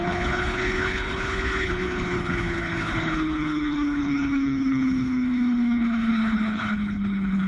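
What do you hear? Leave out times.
Sportbike engine heard from a camera mounted on the motorcycle at racing speed.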